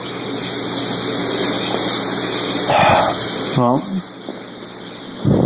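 Aquarium filter running: a steady low hum with an even high hiss of moving water. A short sharp noise cuts in about two and a half seconds in, and another brief low one comes near the end.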